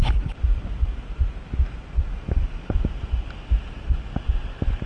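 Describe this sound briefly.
Mountain bike rolling over a rocky trail, heard as irregular muffled thumps and knocks through the camera mount.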